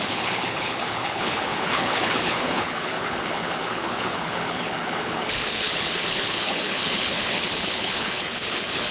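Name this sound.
compressed air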